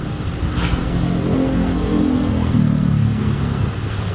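Yamaha Aerox 155 scooter engine revved up and back down on a test after fitting a 15-tooth primary drive gear. The pitch rises about one and a half seconds in and falls away again toward the end, with a brief hiss about a second in.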